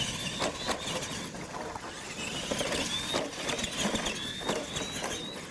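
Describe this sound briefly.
Radio-controlled monster trucks racing over dirt: the motors and gears whine, rising and dipping again and again with the throttle, with scattered knocks as the trucks hit and land off the ramps.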